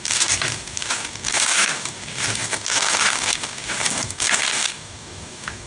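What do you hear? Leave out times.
Foam-bead slime (floam) being squished and pressed with the fingers: dense runs of small crackles and pops from the beads.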